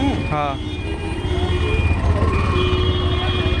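City road traffic at a busy roadside: the engines of buses, cars and auto-rickshaws make a steady deep rumble. Voices come through briefly near the start.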